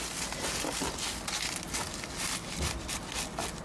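A flexible plastic plant pot being squeezed by hand to loosen the gritty soil and root ball, giving faint, irregular crinkling and crackling.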